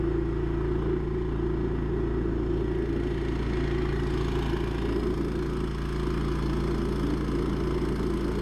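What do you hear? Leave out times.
Drain-jetting machine's engine running steadily under load, driving the high-pressure water jet.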